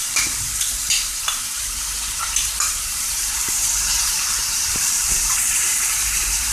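Diced chicken, onion and garlic sizzling steadily in oil in a frying pan, with a few clicks of a stirring utensil against the pan in the first three seconds.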